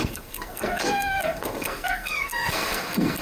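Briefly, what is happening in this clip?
A brief burst of hiss that cuts off.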